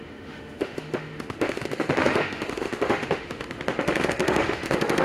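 Paintball markers firing: a few scattered shots about a second in, then from about a second and a half many rapid strings of pops overlapping, as several players shoot at once.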